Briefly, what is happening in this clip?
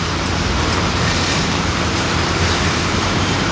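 Street traffic running, with a vehicle horn sounding.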